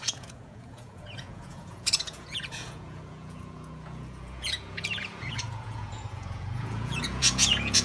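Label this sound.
budgerigar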